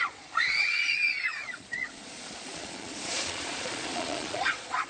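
Children shrieking and shouting, then water splashing and churning in a pool at the foot of a water slide, with a sharp splash about three seconds in and more short shouts near the end.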